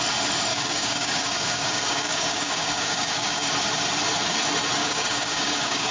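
Oxy-fuel cutting torch hissing steadily as it cuts through a steel rod.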